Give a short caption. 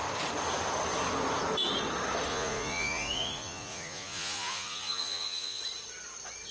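Human-made background noise at a forest edge: a vehicle passing.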